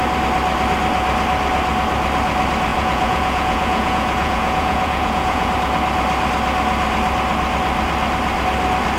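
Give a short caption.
Caterpillar diesel engine of a Ford L8000 derrick digger truck running steadily to power the hydraulic boom as it is raised, with a steady high whine over the engine's low drone.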